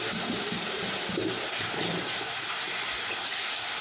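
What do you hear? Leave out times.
Tap water running steadily into a sink.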